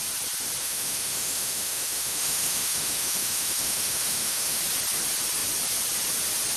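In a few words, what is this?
static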